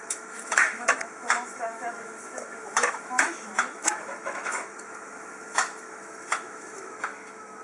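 Kitchen knife slicing a peeled root vegetable on a wooden cutting board, the blade knocking on the board in irregular strokes, over a steady hum.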